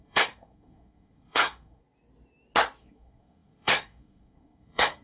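Five slow, evenly spaced hand claps, one a little over every second.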